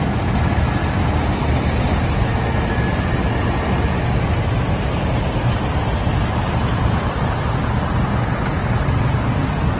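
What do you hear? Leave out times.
Diesel engine of an International HV607 roll-off truck idling steadily.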